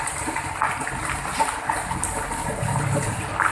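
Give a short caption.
Water at a rolling boil in a metal pot of guava leaves: faint bubbling with scattered small pops and ticks.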